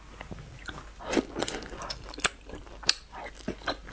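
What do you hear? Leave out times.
Close-miked eating of sticky rice dumplings (zongzi): steady chewing and crunching, with many short wet mouth clicks and smacks.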